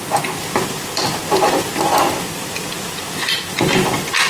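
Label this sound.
plastic housing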